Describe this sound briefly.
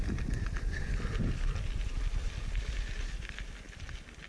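Mountain bike ridden down a rocky singletrack: scattered clicks and rattles from the tyres on stones and from the bike, over wind rumbling on the camera's microphone.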